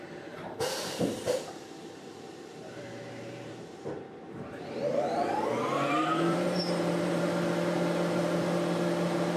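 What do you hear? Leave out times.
Tormach 1100MX CNC mill: a few clicks and knocks.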